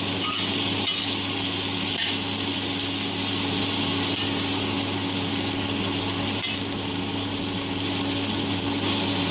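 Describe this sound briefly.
Diced potatoes and carrots sizzling steadily in oil in a wok, with a metal spatula clinking and scraping against the pan as they are stirred.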